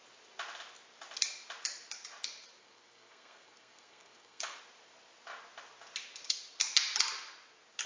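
Metal clicking and clinking as a bearing cover plate is wiggled loose and slid along a press brake's flywheel shaft. The clicks come in two bursts, the second one longer and louder.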